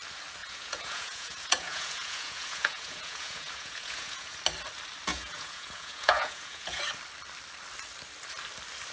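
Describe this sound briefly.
Meat sauce sizzling in a frying pan as cooked bowtie pasta is stirred and tossed through it with a metal spoon, with scattered sharp scrapes and knocks of the utensil against the pan.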